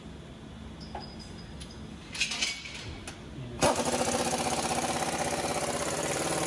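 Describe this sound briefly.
A few light tool clicks and knocks.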